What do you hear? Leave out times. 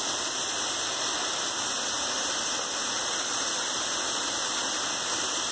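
Waterfall close to the microphone: a steady, loud rush of falling water pouring and splashing.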